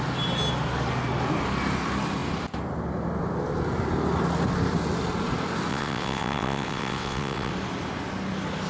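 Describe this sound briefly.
WAP-5 electric locomotive's shrill horn cutting off just as it begins.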